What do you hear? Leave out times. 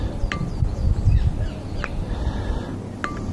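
Birds calling.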